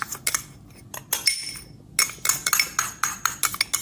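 Metal spoon clinking and scraping against glass as tapioca flour is scooped from a small glass cup and tapped into a glass bowl of pearl sago. A few scattered clinks at first, one ringing briefly about one and a half seconds in, then a quick run of taps from about two seconds in.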